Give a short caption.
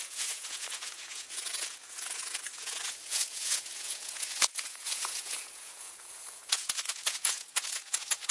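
Dry brush and leaf litter being cleared.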